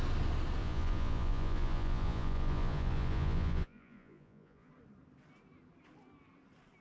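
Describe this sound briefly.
Car driving along a road: steady road and wind noise with a heavy low rumble, broken by two abrupt cuts.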